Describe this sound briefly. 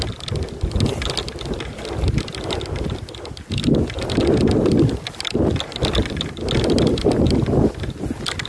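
Footsteps on grass and clothing rubbing against a body-worn phone microphone while walking: an uneven run of soft, low knocks and brushing.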